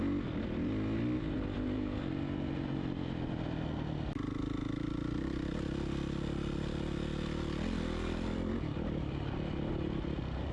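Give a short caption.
A 450cc single-cylinder four-stroke dirt bike engine being ridden, revving up and down again and again as the throttle opens and closes.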